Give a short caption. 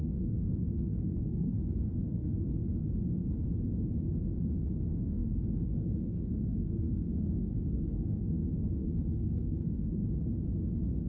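Cabin noise of a Boeing 737-800 on its takeoff roll: the CFM56-7B engines at takeoff thrust and the runway rumble blend into a loud, steady, deep roar heard from inside the cabin.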